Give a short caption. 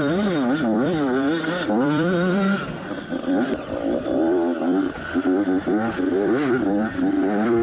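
Yamaha YZ85's two-stroke single-cylinder engine revving up and down continually as the dirt bike is ridden along a rough woods trail. The engine note drops briefly off the throttle a few times.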